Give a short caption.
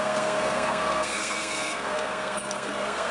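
Diesel engine of a JCB compact backhoe loader running while it works, with a wavering whine over the low engine drone.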